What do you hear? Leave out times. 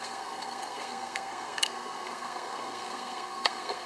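Irregular sharp ticks and small taps, about a dozen spread through, over a steady faint hum.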